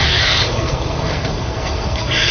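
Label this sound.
rook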